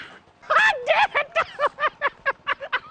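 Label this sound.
laughter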